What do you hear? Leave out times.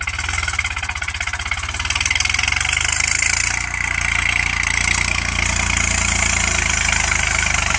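Swaraj 744 FE tractor's three-cylinder diesel engine running steadily under load while pulling a cultivator through the field.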